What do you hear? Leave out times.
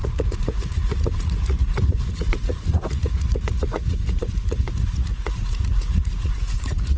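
Hand-shaken wooden-framed sieve sifting crushed groundnuts into a plastic basin.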